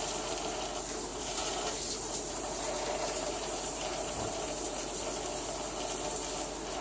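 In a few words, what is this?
shower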